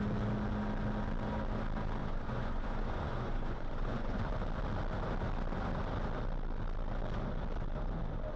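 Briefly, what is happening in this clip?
Neon race car's four-cylinder engine running hard under load at speed, heard from inside the cabin together with wind and road noise.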